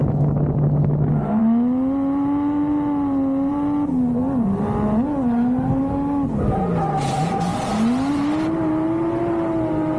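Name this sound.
car engine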